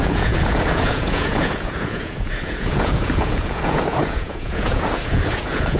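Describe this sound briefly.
Mountain bike descending a loose, leaf-covered dirt trail: wind rushing over the camera microphone and tyres rolling over dirt and leaves, with frequent short knocks and rattles from the bike over bumps.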